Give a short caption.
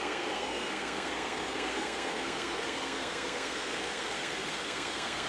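O-gauge three-rail model trains running past on the layout track: a steady noise of wheels rolling on rail with mechanical clatter.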